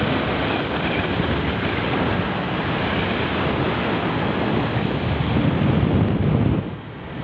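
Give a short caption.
Wind rushing over the microphone of a motor scooter riding at speed, mixed with the steady hum of its engine and tyres on asphalt.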